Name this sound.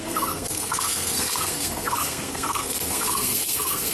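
animal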